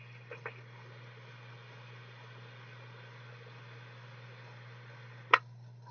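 A long, quiet draw on a Big Dripper RDTA dripping atomizer: a faint, even hiss of air pulled through the atomizer over a low steady hum. A single sharp click comes about five and a half seconds in.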